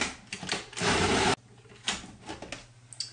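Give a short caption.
Plastic food processor bowl and lid being handled as raw horseradish chunks are dropped in: scattered knocks and short rattling bursts.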